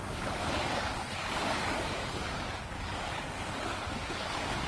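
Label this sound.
waves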